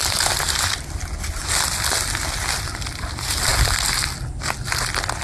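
Footsteps in sneakers on dry fallen leaves, twigs and acorns: the leaf litter crunches and crackles under each step, in repeated bursts with short pauses between them.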